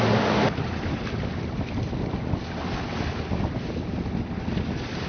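Boat's outboard motor running fast with rushing wake water and wind on the microphone, throttled back sharply less than a second in. After that a lower, even wash of water and wind as the boat slows, with one short knock near the end.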